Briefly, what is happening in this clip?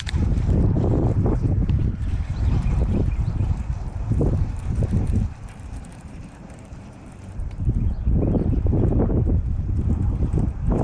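Wind buffeting the camera microphone: irregular low rumbling in two long stretches.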